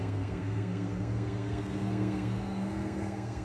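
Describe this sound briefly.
Monster truck's supercharged V8 engine running loud and steady.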